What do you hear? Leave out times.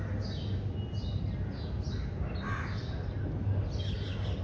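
Parrots calling in a tree: a steady stream of short, high calls in quick succession, with a few louder, harsher calls standing out now and then.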